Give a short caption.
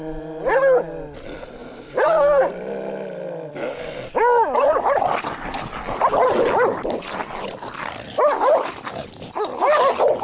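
A hound dog calling close by: a series of short high calls, each rising and falling in pitch.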